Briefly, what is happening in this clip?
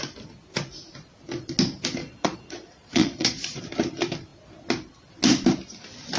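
Irregular plastic clicks, taps and knocks as the parts of a vacuum cleaner are handled and fitted together, sometimes in quick runs.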